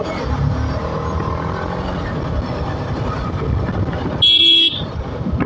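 A motorcycle riding through town traffic, the TVS Apache RR310's single-cylinder engine under wind and road noise, picking up speed and then easing off. A horn honks once, loud, for about half a second a little past the middle.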